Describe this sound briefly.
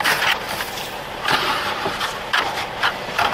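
Short, scattered scrapes and crunches in snow, about half a dozen at irregular spacing, as traction boards are worked into the snow under a stuck pickup's front tyre.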